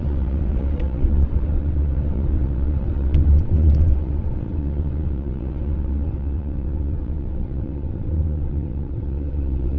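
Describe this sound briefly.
Steady low rumble of a car's road and engine noise heard inside the cabin while driving. A light, evenly spaced ticking.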